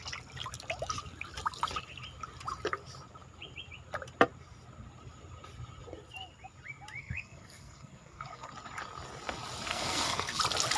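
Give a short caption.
Water splashing and trickling in short irregular bursts around a fishing lift net in a muddy stream.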